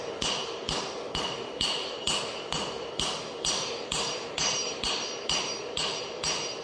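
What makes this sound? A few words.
hammer on anvil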